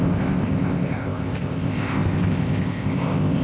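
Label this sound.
motorcycle engine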